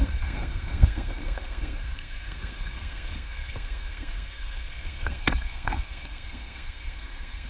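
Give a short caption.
Handling noise on a handheld camera microphone: a steady low rumble with a few short knocks as the camera is moved about at the edge of a swimming pool.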